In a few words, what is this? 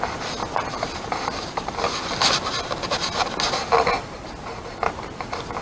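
footsteps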